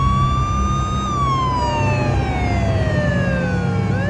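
An emergency-vehicle siren wailing: one slow cycle that rises a little, falls for about three seconds, then swings back up near the end. A steady low rumble runs underneath.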